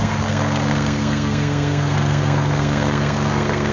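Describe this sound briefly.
Medical helicopter flying low overhead, its rotor and turbine engines running with a steady deep hum.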